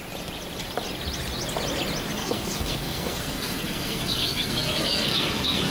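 Small birds chirping in quick high runs, thickest in the second half, over steady outdoor background noise, with a few soft knocks in the first half.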